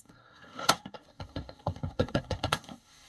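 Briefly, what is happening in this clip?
Hard clicks and taps of a clear photopolymer stamp on its block knocking down on the work surface.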